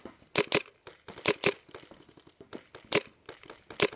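Paintball markers firing in scattered volleys: sharp pops, mostly in quick pairs, about half a dozen in all.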